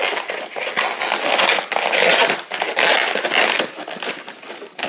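Latex modelling balloons rubbing against each other as they are twisted together by hand, in several short bursts, the strongest about two seconds in.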